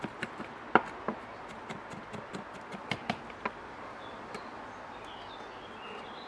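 Chef's knife chopping garlic on a wooden cutting board: a run of sharp, uneven taps of the blade on the board, the loudest about half a second in, dying away about halfway through. Faint high chirps follow near the end.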